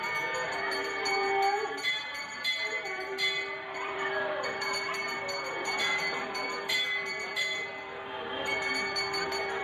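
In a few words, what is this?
bell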